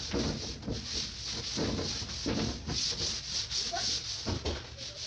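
Scrubbing strokes by hand on a metal bunk-bed frame: a rough, rasping hiss with a few irregular knocks, cutting off suddenly at the end.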